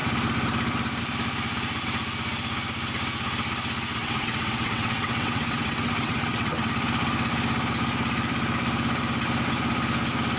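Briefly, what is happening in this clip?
Sawmill saw running steadily as albasia logs are fed through it lengthwise, a constant loud mechanical drone with the noise of the blade cutting the soft wood.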